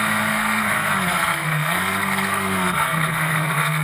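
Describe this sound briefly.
Onboard sound of an open-wheel single-seater racing car's engine at race pace. Its pitch climbs and falls again and again.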